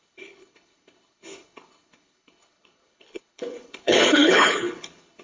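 A person coughing: a sudden loud fit of about a second near the end, after a few faint clicks.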